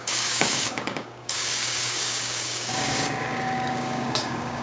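Airbrush blowing air: two short blasts, then a longer spray of about two seconds that cuts off sharply, followed by a fainter steady hum.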